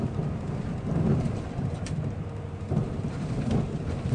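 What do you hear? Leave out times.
Cabin noise inside a moving bus: a steady low engine and road rumble with scattered knocks and rattles.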